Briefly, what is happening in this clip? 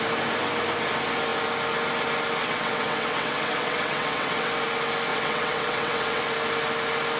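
2010 Toyota Camry's 2GR-FE 3.5-litre V6 at 161,500 miles, idling steadily while it warms up after a cold start.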